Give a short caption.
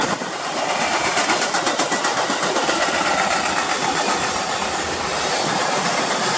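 Rail cars rolling past at speed: the bilevel cars of a commuter train close by and a double-stack intermodal freight train behind, their wheels making a steady rumble.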